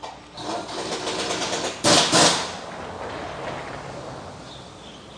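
Air-powered tool in a car workshop: about a second and a half of rapid rattling, then two loud sharp blasts close together, fading away.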